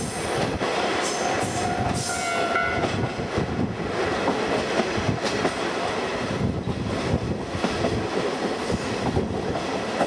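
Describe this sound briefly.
KiHa 48 diesel railcar running at speed, heard from its open-windowed trolley car: steady wheel and rail clatter with wind rush.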